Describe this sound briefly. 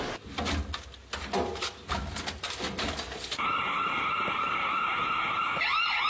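Quick clatter of metal locker doors and rifles being pulled from racks, with hurried boot steps.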